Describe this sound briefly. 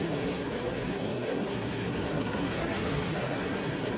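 Freight cars of a long mixed freight train rolling past, wheels clattering over the rails in a steady rumble.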